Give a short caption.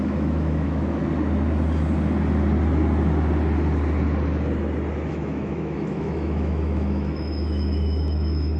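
Garib Rath Express coaches running past close by, wheels clattering rapidly over the rail joints.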